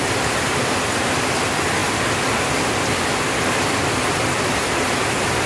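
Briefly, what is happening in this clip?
Steady rain falling on a tin roof, an even unbroken hiss.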